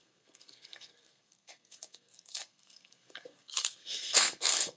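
Boiled crawfish being peeled and eaten close to the microphone: small shell cracks and chewing, with a few louder crunches near the end.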